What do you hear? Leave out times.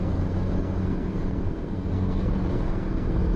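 Motorcycle engine running steadily at cruising speed, heard from on the bike: an even low drone over wind rush and tyre noise on a wet road.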